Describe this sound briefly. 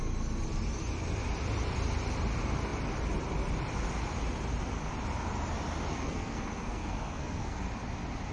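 Steady, loud running noise of a moving vehicle.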